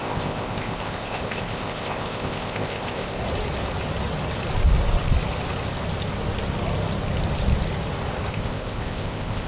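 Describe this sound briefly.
Heavy rain falling on a car's roof and windscreen, heard from inside the car: a steady, dense hiss of drops.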